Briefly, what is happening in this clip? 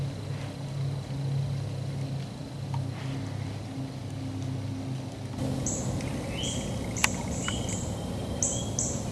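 Woodland ambience.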